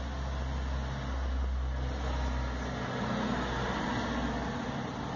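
Steady low hum of a car engine idling, with a faint hiss over it, heard from inside the cabin.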